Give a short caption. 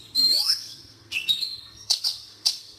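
Oriental magpie-robin singing: short phrases of varied rising and falling whistles and quick sharp notes, repeated with brief pauses between them.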